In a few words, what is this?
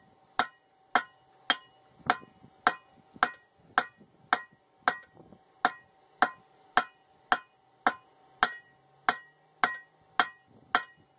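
hammer on anvil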